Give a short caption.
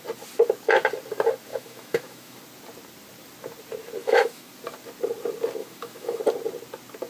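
A large stepper motor from a photocopier, turned by hand as a generator, and the small stepper motor it drives clicking and ticking in short, irregular spurts as the shafts step round.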